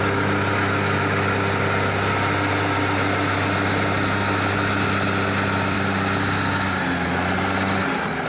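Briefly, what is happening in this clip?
Schlüter tractor's diesel engine running at a steady speed.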